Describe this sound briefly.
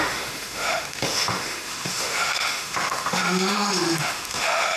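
Fried tempeh strips being stir-fried in a wok with a spatula, the sauce cooked down until no liquid is left. A continuous sizzle runs under irregular scrapes and knocks of the spatula against the pan as the tempeh is tossed.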